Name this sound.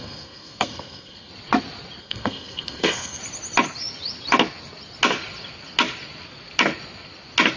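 chopping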